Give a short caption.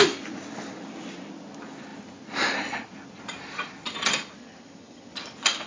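Boxing gloves hitting a small padded punching bag.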